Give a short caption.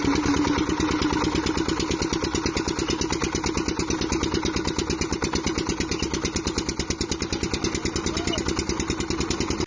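Petter diesel engine chugging at a fast, steady beat as it drives a wheat thresher by a belt.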